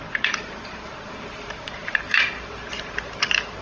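A few light clicks and ticks of metal tweezers against a toy car's metal chassis and axle while hair is picked out from around the wheel. The clearest click comes a little past the middle, with a few smaller ticks near the end.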